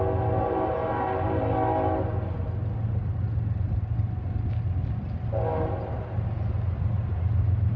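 A Nathan K5HL multi-chime locomotive air horn sounds a long blast, then a short one, then another long blast starting near the end. Underneath is the steady low rumble of the approaching Union Pacific GE AC45CCTE diesel locomotives, growing louder.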